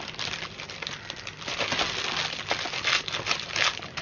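Thin clear plastic bag around a cable crinkling as it is handled, with irregular quick crackles.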